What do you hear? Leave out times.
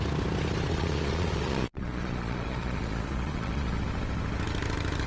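V-twin cruiser motorcycle running at road speed, its engine mixed with steady wind and road noise on a bike-mounted camera.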